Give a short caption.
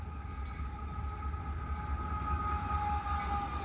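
Union Pacific freight train's diesel locomotives approaching and passing close.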